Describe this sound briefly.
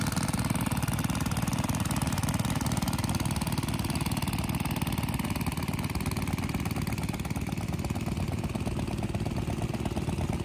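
Small vintage stationary engines running steadily, a continuous mechanical chugging with no break.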